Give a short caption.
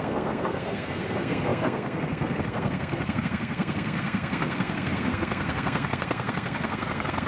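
Helicopter rotor and turbine noise: a CH-47 Chinook tandem-rotor helicopter flying away with a sling load.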